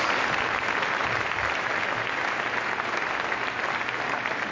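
Audience applauding, a dense clatter of many hands clapping that slowly fades.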